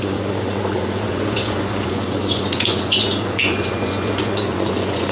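A rava vada (semolina fritter) deep-frying in a wok of hot oil, sizzling with many scattered crackles and pops that grow busier about halfway through. A steady low hum lies underneath.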